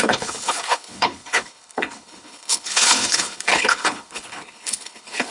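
A vintage RV's back window being unlatched and pushed open on its hinge: a string of separate knocks, clicks and short scraping rattles from the window frame.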